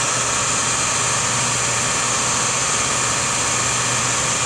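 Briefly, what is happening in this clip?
Steady hiss with a faint low hum underneath and nothing else happening: the noise floor of a silent home-movie film transfer.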